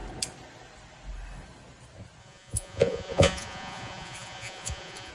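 Pliers clicking against the bent diecast metal base of a model truck as it is levered straight, with faint handling rumble early and one loud sharp click about three seconds in.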